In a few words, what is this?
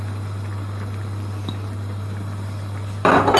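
kitchenware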